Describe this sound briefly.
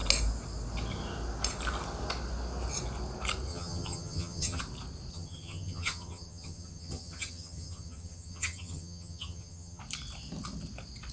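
Close-up chewing and biting of a mouthful of rice and bamboo-shoot vegetable, with scattered sharp clicks of a metal spoon and fork against a glass bowl.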